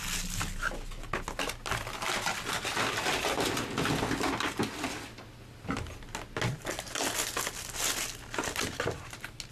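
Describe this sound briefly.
Plastic wrapping of a trading-card box crinkling and tearing as hands unwrap the box and handle its pack.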